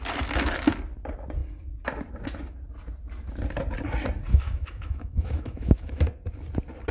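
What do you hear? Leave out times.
A cat chewing crunchy Temptations cat treats: an irregular run of crisp crunches and clicks, close to the microphone.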